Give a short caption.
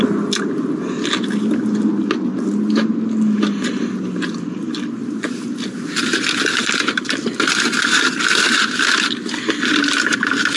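Close-up sounds of a person eating a KFC honey barbecue chicken wrap.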